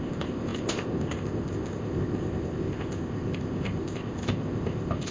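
Oak wood and charcoal burning in a kettle grill, crackling with irregular sharp pops over a steady low background noise. A sharper knock comes near the end.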